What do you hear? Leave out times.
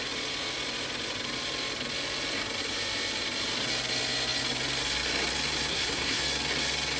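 Hangkai 48V 1200 W electric outboard motor, run on a 52-volt battery, spinning up to full throttle. Its whine climbs in small steps and grows steadily louder as the prop reaches over 8,500 RPM.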